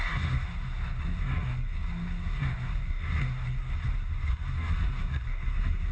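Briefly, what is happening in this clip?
Car engine and road noise heard from inside a moving car's cabin. The engine note climbs and drops several times as the car accelerates and changes gear, over a steady low rumble and tyre hiss.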